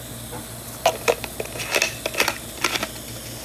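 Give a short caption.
Handling noise.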